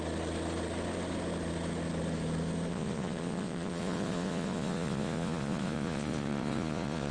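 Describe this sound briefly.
Claas Xerion 3800 tractor's diesel engine running steadily under load while working a field.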